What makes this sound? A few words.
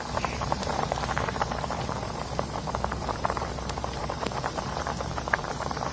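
boiling water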